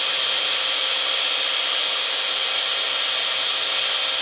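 A steady, even high-pitched hiss that does not change in level.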